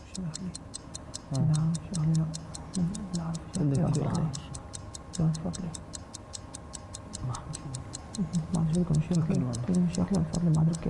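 Quiz-show countdown clock effect ticking fast and evenly, timing the team's answer, with the contestants conferring in low voices underneath.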